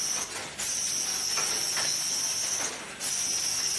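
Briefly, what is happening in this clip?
Cellophane overwrapping machine running.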